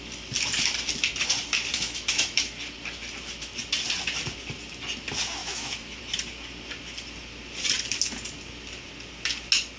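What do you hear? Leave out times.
A dachshund playing with a tennis ball inside a plastic laundry basket, pushing the basket about on a vinyl floor: irregular scrapes, knocks and rattles of plastic on the floor, coming in clusters with short lulls between.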